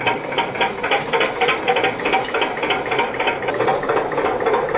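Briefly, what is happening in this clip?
Small geared electric motor of a working model crane running with a fast, even clicking as it winches its grab bucket.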